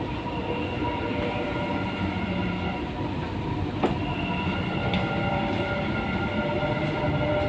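Dubai Metro train running, heard from inside the carriage: a steady rumble of the running gear with several steady tones over it, and a single sharp click about four seconds in.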